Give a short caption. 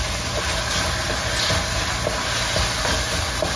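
A tomato and ground-meat mixture sizzles in a nonstick frying pan while a wooden spoon stirs it, with light scrapes and taps against the pan.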